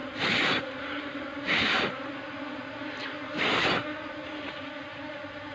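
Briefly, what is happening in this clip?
Honeybees buzzing in a steady hum.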